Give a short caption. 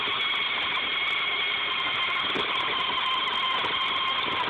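Remote-control car's electric motor and gears whining steadily at very close range, the pitch wavering slightly as the speed changes, with a few knocks as it bumps along.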